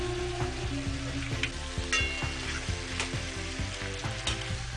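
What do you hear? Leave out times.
Chicken pieces sizzling in oil in a frying pan while a spatula stirs them, with a few sharp scrapes of the spatula against the pan.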